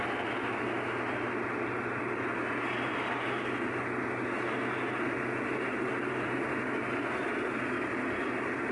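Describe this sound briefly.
Steady road and tyre noise heard inside a car cruising at motorway speed, with a low steady drone underneath.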